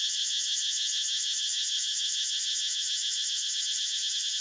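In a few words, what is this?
cicada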